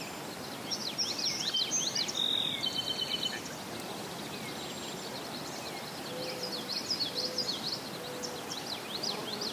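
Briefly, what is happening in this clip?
Several songbirds singing in a marsh.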